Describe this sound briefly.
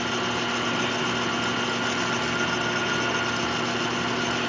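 A small lathe spins a ring at a steady hum while the ring is wiped with polishing wax on a cloth.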